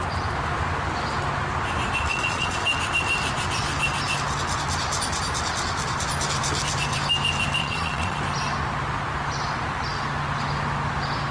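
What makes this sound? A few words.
pigeon wings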